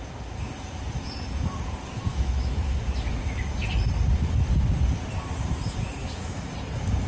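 Outdoor ambience: an uneven low rumble with a few short, high bird chirps scattered through it.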